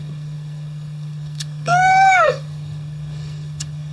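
Scissors snipping through mustache hair, two faint clicks. Between them, about two seconds in, a short high-pitched wail holds its pitch and then falls away at the end.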